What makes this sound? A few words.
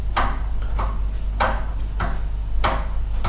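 clock escapement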